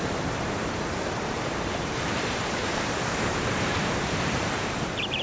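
Steady rushing noise of sea surf breaking on the shore. Near the end a quick run of high chirps begins.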